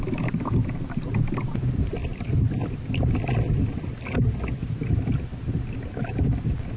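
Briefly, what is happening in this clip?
Water rushing and slapping against the hull of a pedal kayak under way: a continuous rush broken by many sharp splashes.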